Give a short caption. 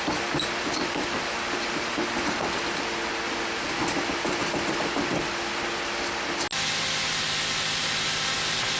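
Hand paint scraper pulled over the old varnish on an oak desk leg in short, irregular scraping strokes, over a steady shop hum.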